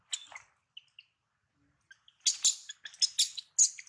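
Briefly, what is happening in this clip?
Baby macaque crying.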